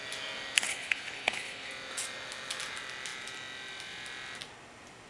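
Omron automatic blood pressure monitor's small air pump buzzing steadily as it inflates the arm cuff, with a few sharp clicks. The pump cuts off suddenly about four seconds in, leaving only a faint hiss.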